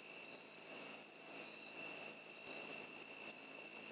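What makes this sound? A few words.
insects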